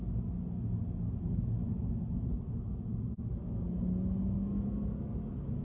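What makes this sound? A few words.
car engine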